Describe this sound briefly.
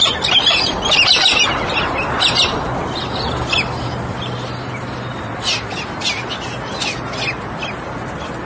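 Birds chirping: short, sharp calls at irregular intervals.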